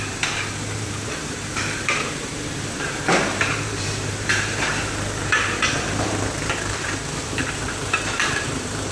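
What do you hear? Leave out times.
Paint-brush combing machine running: a steady electric-motor hum under the spinning combing drum.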